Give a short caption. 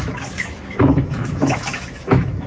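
Panasonic top-loading washing machine agitating a load of laundry in water.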